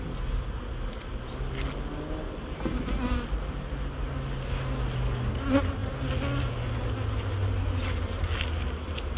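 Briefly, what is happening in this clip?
Honeybees buzzing around an open hive, single bees flying close past the microphone so the hum rises and falls in pitch. A few sharp clicks and knocks come through.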